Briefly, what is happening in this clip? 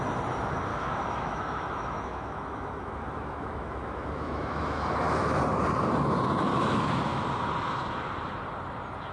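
Road vehicles driving past, three passes that each swell and fade away.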